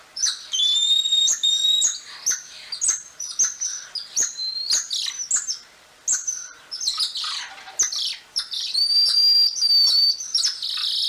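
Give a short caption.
Golden lion tamarin calling: a busy run of high-pitched chirps and sharp clicks.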